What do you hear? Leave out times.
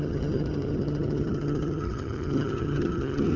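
2009 KTM 125 EXC Six Days two-stroke single-cylinder dirt bike being ridden, the engine note rising and falling again and again as it revs up and backs off.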